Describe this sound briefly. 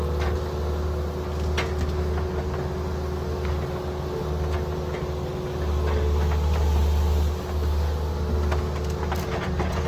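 An engine running steadily with a low drone, with a scattering of knocks and clicks over it.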